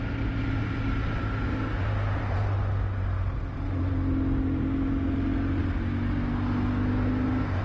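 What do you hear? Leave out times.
BMW motorcycle engine running under way, with wind rushing past the on-bike microphone; the engine note swells and fades several times and steps in pitch as the throttle opens and closes and gears change.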